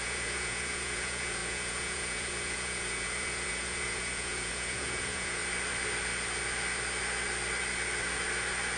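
Hurricane-force wind blowing steadily, a dense rushing noise that swells a little near the end.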